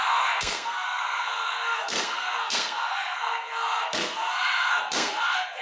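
A series of five loud slams, irregularly spaced about a second apart, over a continuous harsh, loud din.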